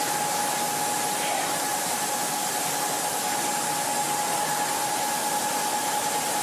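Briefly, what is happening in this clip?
Automatic spray guns on a reciprocator in a fluorocarbon coating booth, hissing steadily as they atomise paint. The booth machinery runs under them with a steady whine.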